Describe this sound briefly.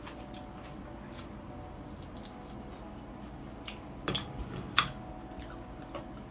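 Close-up chewing of crispy deep-fried pork.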